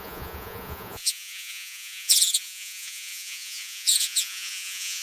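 A glass stirring rod spreading linseed-oil paint over cardboard. Faint hiss at first, then three short, high squeaky scrapes a second or two apart.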